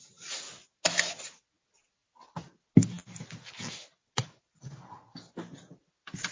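Scattered clicks, knocks and short rustles at irregular intervals, with dead silence between them.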